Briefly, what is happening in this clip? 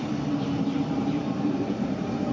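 Sydney Trains double-deck electric passenger train running into the station along the platform, growing steadily louder as it arrives.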